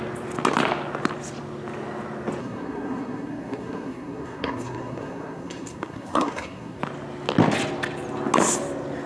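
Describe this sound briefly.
Tennis ball struck by racket and bouncing on a hard court.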